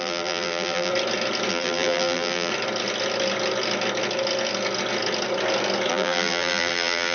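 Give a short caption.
Benchtop drill press running with a steady motor hum.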